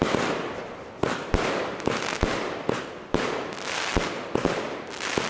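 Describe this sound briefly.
A 19-shot, 30 mm Pyro Specials 'The Gambler' firework battery firing.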